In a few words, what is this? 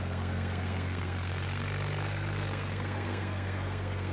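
tractor engine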